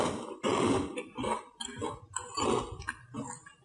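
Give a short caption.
Crisp, sugar-topped butter toast rusks being chewed with the mouth closed.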